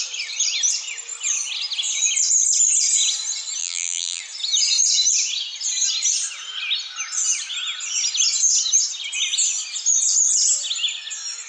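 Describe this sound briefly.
A dense chorus of many birds chirping and singing at once, the calls overlapping and swelling and fading in loudness, high-pitched with no low sound beneath.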